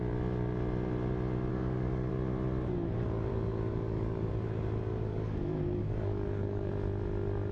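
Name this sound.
motorcycle engine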